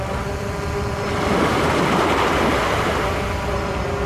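Wind and small waves rushing on a lakeshore, swelling to a peak about two seconds in and easing off, over the steady buzz of a 3DR Solo quadcopter's propellers.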